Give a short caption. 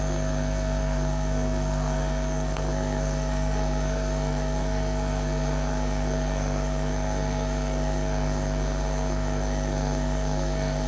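Steady electrical mains hum made of several constant tones, with a high steady whine above them; there is no programme sound.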